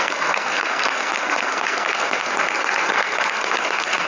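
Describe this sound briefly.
Audience applauding.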